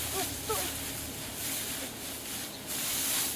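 Rustling of cut grass and reeds as they are gathered up and handled, coming in uneven swells.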